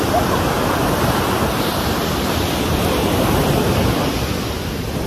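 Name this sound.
ocean waves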